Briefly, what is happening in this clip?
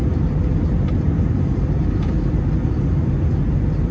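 Steady cabin noise aboard an Airbus A321-200 airliner: an even rumble of its CFM56 engines and airflow, with a faint steady hum underneath.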